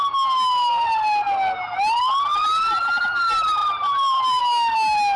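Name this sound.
siren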